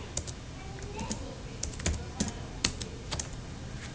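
Typing on a computer keyboard: about ten separate keystrokes at an irregular pace, as a command is entered.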